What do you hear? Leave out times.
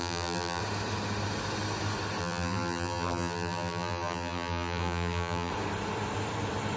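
Heavy diesel engines of a BEML crawler bulldozer and a BEML BE1000 hydraulic excavator working under load, a steady low drone.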